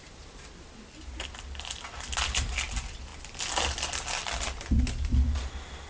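Shiny foil wrapper of a Match Attax trading-card packet being torn open and crinkled. Quick crackles come in two runs, about two seconds in and again about four seconds in, followed by a couple of soft low bumps about five seconds in.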